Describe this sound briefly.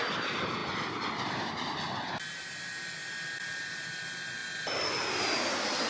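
Ilyushin Il-76 transport jets' turbofan engines running as aircraft pass and take off: a steady jet rush with a high whine sliding down in pitch.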